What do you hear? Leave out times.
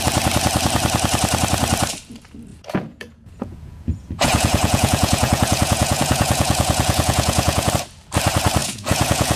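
Barra 400E electric (AEG-type) BB rifle firing .177 steel BBs on full auto.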